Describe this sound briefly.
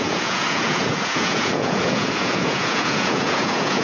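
Wind buffeting the microphone over steady surf washing onto the shore.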